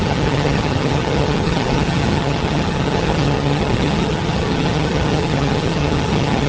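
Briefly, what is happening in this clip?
Steady road and tyre noise of a car driving, heard from inside the cabin.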